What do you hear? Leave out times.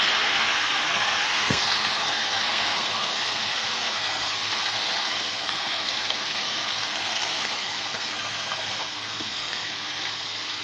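Wet, freshly washed spinach hitting hot oil in a kadai with frying potatoes: a loud sizzling hiss that starts all at once and slowly dies down as the leaves wilt.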